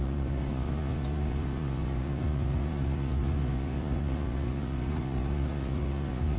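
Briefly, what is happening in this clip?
Steady electrical mains hum, a low buzz with a ladder of even overtones, with faint irregular low rumbles underneath.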